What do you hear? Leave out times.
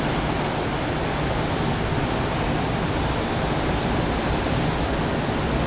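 Ocean surf: a steady wash of waves breaking, with some wind.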